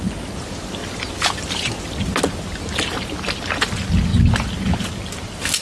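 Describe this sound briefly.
Hands groping and splashing in shallow muddy water.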